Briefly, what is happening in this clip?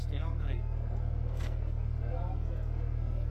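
Old inboard engine of a 1970s canal cruiser running steadily under way, a deep even drone heard from inside the cabin. Scattered knocks and rustles of boxes and spare filters being handled in a locker.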